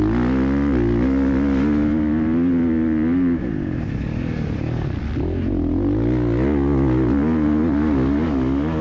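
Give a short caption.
Dirt bike engine heard close up from the rider's helmet camera, revving up and falling back over and over as it accelerates and shifts through the sand.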